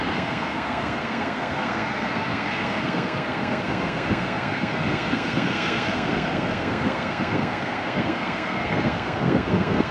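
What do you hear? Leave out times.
Airbus A320 jet engines at takeoff power, a steady jet noise heard from beside the runway as the airliner rolls, rotates and lifts off.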